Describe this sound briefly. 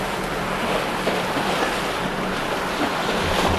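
Water rushing and splashing with wind buffeting the microphone, and a steady engine hum underneath, as a powerboat runs at speed through choppy water.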